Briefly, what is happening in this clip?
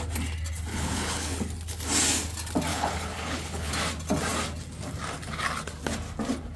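Straw hand broom sweeping sand across a metal pickup truck bed.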